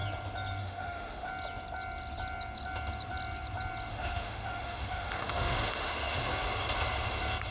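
Kanto Railway Joso Line diesel railcar approaching: its low rumble grows about five and a half seconds in, with a few sharp rail clicks, over a steady ringing that pulses about twice a second.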